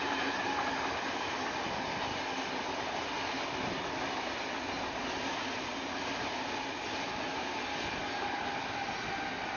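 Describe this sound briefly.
A KTT double-deck through train, hauled by a Lok2000 electric locomotive, passing at speed: a steady rolling rumble of wheels on rail that swells and holds, with faint high tones slowly falling in pitch.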